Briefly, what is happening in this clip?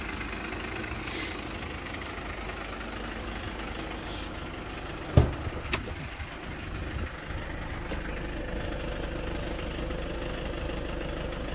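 Mercedes Sprinter 313 CDI's four-cylinder diesel engine idling steadily.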